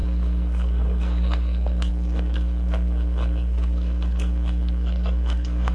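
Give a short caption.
A person chewing a mouthful of fried pompano and rice eaten by hand, close to the microphone: many small, quick mouth clicks and smacks. A steady low hum runs underneath.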